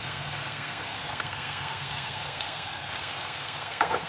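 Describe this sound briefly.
Thattai (rice-flour crackers) sizzling steadily as they deep-fry in hot oil in an aluminium kadai. A few light clicks come from a perforated metal spoon touching the pan.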